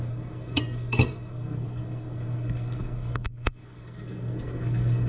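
Steel kitchen knife clinking against a ceramic plate as it is handled and set down, two clatters close together about a second in. A couple of sharp clicks follow near the middle, over a steady low hum.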